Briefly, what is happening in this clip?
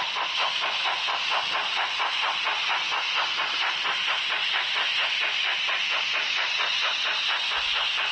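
H0 model train running along the track, heard from on board: a steady hiss with a fast, even pulsing that keeps on without a break.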